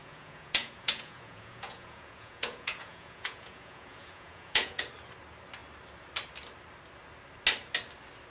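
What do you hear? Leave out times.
Click-type torque wrench on big-block Chevy 454 cylinder head bolts, giving a sharp click each time a bolt reaches the 60 lb-ft setting.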